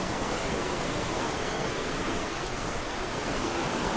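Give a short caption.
Ocean surf breaking on a rocky shore: a steady, loud rush of waves, with wind rumbling on the microphone.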